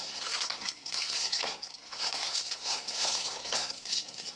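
Hard plastic fishing lures and float balls clicking and rattling against each other and the cardboard as hands rummage through a box of them, with the crinkle of plastic wrapping.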